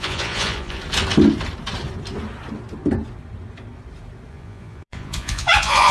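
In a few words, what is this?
dog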